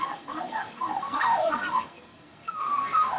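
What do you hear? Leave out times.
Young Australian magpie warbling.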